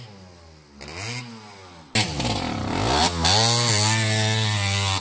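1989 Kawasaki KX80 two-stroke dirt bike engine revving under riding, its pitch swooping down and back up. About two seconds in it cuts abruptly to a louder stretch where the revs dip and climb, then hold high.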